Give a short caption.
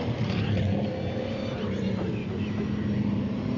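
A pack of V8 Supercars, Holden Commodores and Ford Falcons with 5.0-litre V8 engines, running in a line at safety-car pace on part throttle.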